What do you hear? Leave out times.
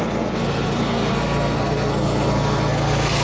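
Drum wood chipper running with a steady machinery drone. Several bursts of louder, noisy crunching come through as wood waste is fed into the drum and chipped.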